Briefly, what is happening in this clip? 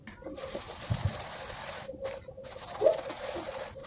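Metal pot of seasoned flour being shaken to coat diced chicken pieces.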